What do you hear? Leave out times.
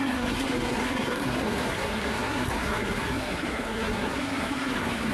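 Yamaha Ténéré 700's parallel-twin engine running steadily as the bike rolls along a trail.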